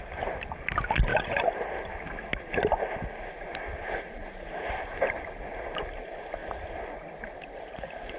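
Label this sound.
water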